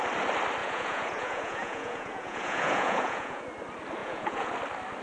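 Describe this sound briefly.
Small waves breaking and washing up a sandy shore.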